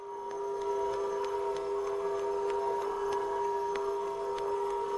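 Helicopter in flight: a steady drone with one clear mid-pitched tone and a few fainter higher tones, fading in over the first second and then holding even.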